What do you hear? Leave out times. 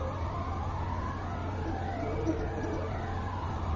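Stepper motors of a belt-driven pen plotter whining as the pen traces a circle, several tones sliding up and down in overlapping arcs as the two axes speed up and slow down around the curve.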